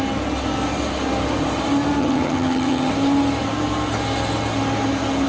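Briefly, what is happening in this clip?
Volvo crawler excavator's diesel engine and hydraulics running under load as it digs.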